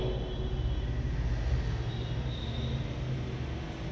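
A steady low rumble, easing toward the end, with a faint thin high tone about two seconds in.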